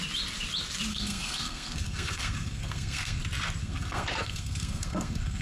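A small bird repeats a short rising chirp several times. About two seconds in, a low steady hum starts, with scattered rustles and sharp cracks over it.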